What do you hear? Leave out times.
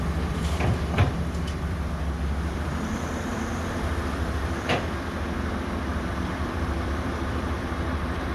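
Cat 320D hydraulic excavator's diesel engine running steadily under load while it digs and loads earth into a dump truck.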